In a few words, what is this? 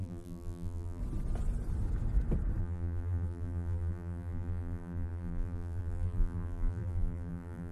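van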